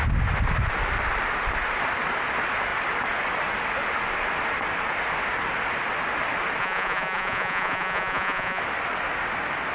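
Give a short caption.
Steady hiss of rushing water, from water spilling over a low weir.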